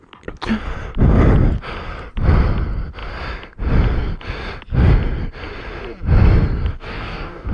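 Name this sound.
breathing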